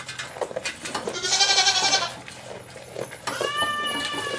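A goat bleats twice: first a short, trembling bleat about one and a half seconds in, then a steadier, longer bleat near the end.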